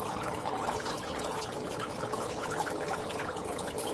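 Water running steadily into a pedicure chair's foot-spa basin, an even continuous rush with no breaks.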